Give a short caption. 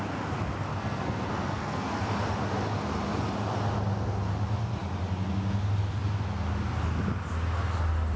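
Road traffic noise with a vehicle engine's low hum.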